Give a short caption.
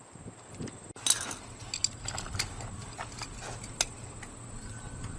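Scattered small metallic clicks and clinks of hand tools and parts as a mechanic works on a Miniplane Top 80 paramotor's engine.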